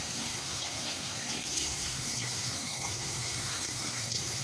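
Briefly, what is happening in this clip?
Potato bites deep-frying in hot oil: a steady sizzling hiss with scattered small pops and crackles.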